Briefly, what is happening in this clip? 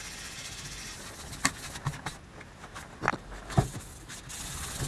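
Fine-grit sandpaper rubbed by hand back and forth over a steel axe head, a faint steady scratchy hiss.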